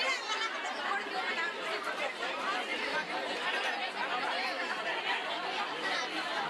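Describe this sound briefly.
A large crowd talking at once, a dense babble of many voices.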